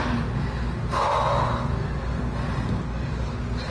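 A woman breathing hard from exertion during a Swiss ball ab workout, with one loud, sharp breath about a second in that lasts about half a second.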